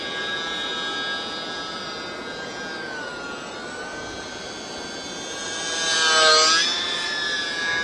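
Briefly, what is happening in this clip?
Brushless electric motor and propeller of a UMX J-3 Cub model plane whining at high throttle, its pitch rising and falling with the throttle.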